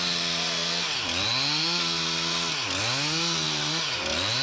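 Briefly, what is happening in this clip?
Two-stroke chainsaw cutting through thick ice.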